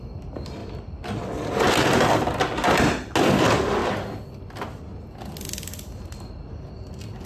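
A steel double-row timing chain clattering and rattling against a table as it is handled and repositioned in a riveting tool. The rattling is loudest from about one and a half to four seconds in, with a sharp clack partway through, followed by a few fainter short rattles.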